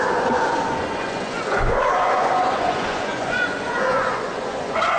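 A dog barking three times, a couple of seconds apart, over background talk.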